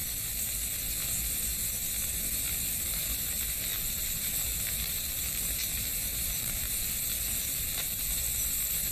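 A huge swarm of bats streaming through a cave passage, their wings and calls blending into a dense, steady hiss.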